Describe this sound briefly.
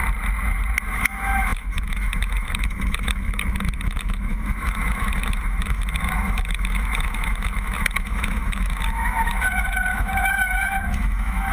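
Mountain bike descending a gravel track: wind buffets the camera microphone with a steady low rumble, and the tyres and frame make a constant clatter over the stones.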